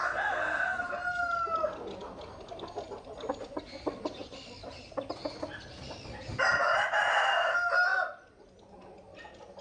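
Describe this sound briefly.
Roosters crowing.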